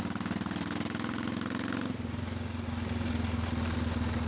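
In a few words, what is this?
motorcycle exhaust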